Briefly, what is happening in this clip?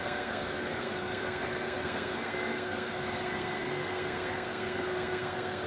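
Steady machine noise of a running PVC sheet extrusion line: a constant hiss with several steady whining tones from its motors and fans.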